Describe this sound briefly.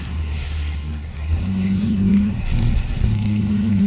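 Motorboat running at speed: a steady low engine drone with water rushing and splashing against the hull, heard close from the bow of a 1989 Seaswirl Tahoe.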